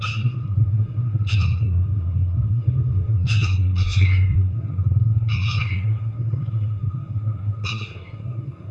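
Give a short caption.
Bird calls.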